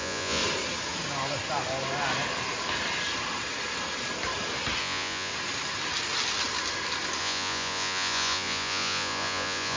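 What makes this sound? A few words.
vacuum cleaner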